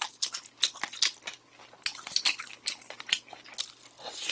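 Close-miked eating sounds: a quick run of sharp crunches and mouth clicks as food is bitten and chewed.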